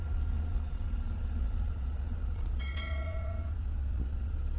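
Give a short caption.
Loaded logging truck's engine running steadily under load as it crawls up a steep dirt track, a deep continuous drone.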